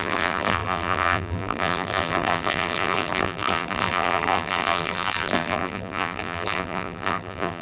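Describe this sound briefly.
Handling noise close to the microphone: irregular rustling and crinkling with many sharp little clicks.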